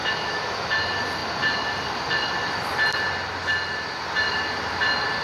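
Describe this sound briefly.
Amtrak passenger train with a Siemens Charger diesel locomotive approaching a station. A bell rings steadily.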